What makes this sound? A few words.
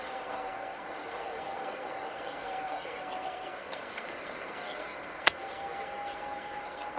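golf club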